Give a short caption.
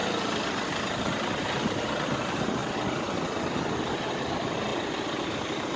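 Iveco Stralis Hi-Way 460 tractor unit's six-cylinder diesel engine idling steadily.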